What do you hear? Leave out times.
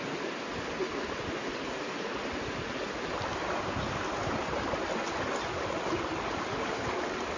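Shallow stream running over rocks, a steady rush of water.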